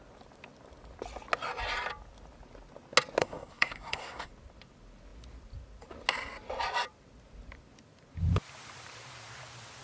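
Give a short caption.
Irregular clinks, scrapes and rustles of cookware, utensils and gear being handled.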